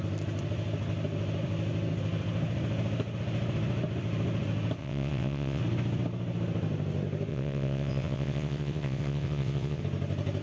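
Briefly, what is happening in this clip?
Engine of a homemade 4x4 'Girico' off-road vehicle running steadily under way on a muddy track.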